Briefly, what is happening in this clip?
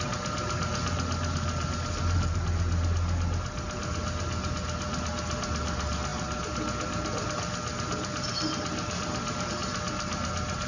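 Toyota Innova engine idling steadily.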